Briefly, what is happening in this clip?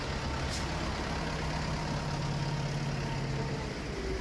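Mercedes-Benz MB trac tractors' diesel engines running steadily as the tractors drive slowly past, one passing close by.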